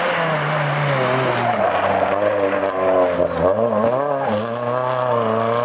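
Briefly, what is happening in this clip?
Rally car engine working hard on a gravel stage, revving and changing pitch with the throttle.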